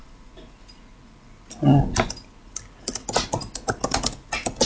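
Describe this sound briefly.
Typing on a computer keyboard: scattered single key presses and clicks.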